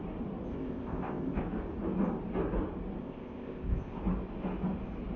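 Metro train running through a tunnel, heard from inside the passenger car: a steady low rumble of wheels and motors with occasional clacks from the track.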